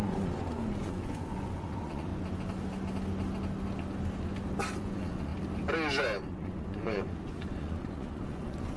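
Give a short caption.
Engine and road noise heard from inside a moving vehicle: a steady low rumble.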